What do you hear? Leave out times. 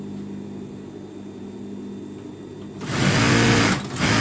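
Industrial sewing machine stitching a folded hem in satin sheet fabric.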